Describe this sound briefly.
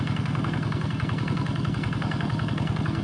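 Engine of a two-wheel walk-behind hand tractor running steadily with a rapid, even beat as it drives its cage wheels through a flooded rice paddy.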